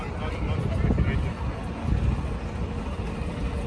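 Street traffic with a double-decker tour bus's engine running close by as it passes, a steady low rumble, with passers-by talking.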